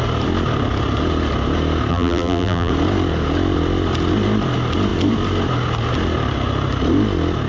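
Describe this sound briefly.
KTM 350 XC-F dirt bike's single-cylinder four-stroke engine running up and down through the revs as it is ridden along a trail, heard close up from the handlebars.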